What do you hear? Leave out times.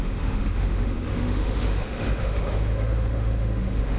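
Strong storm wind buffeting the microphone with a steady low rumble.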